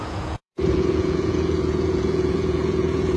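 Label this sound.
vehicle engine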